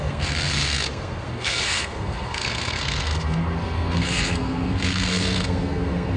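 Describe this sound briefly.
Footsteps crunching through dry fallen leaves.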